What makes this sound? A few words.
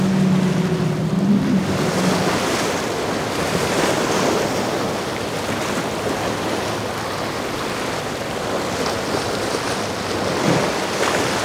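motorboat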